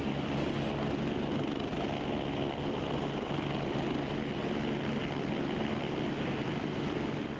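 Eurocopter UH-72 Lakota helicopters running with rotors turning: the steady, loud sound of their twin turbine engines and rotor blades. It fades out near the end.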